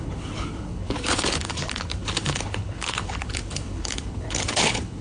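Packaging being handled: several short bursts of crinkling and rustling, the loudest about a second in and again near the end, over a steady low hum.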